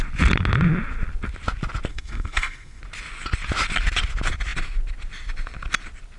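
Scraping, rustling and clicking on a body-worn action camera as the wearer moves about and casts, with a cluster near the start, another about halfway through and one sharp click about five and a half seconds in.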